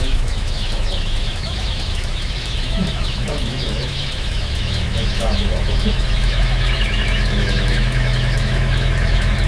Morning, it snowed and the wolves are hauling.